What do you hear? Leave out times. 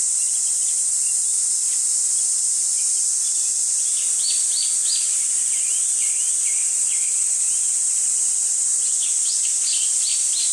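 A steady high-pitched insect chorus like crickets, with a small bird singing four short trills of rapid repeated chirps.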